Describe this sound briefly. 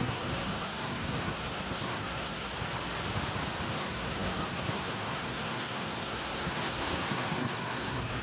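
Steady rushing wash of a vehicle driving through floodwater, heard through an open window.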